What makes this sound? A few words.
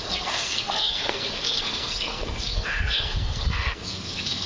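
bird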